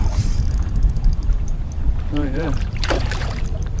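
Steady low rumble of wind buffeting the microphone on an open boat. Near the end a hooked redfish splashes briefly at the surface beside the boat.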